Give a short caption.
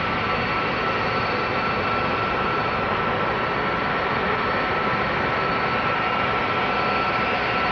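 Airbus A330 twin-engine jet airliner taxiing with its turbofan engines at low power: a steady rushing noise with a thin, constant whine.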